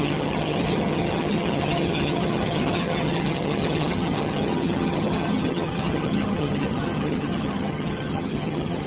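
Small open cable-car cabin running along its overhead cable: a steady, low noise that fades slightly near the end.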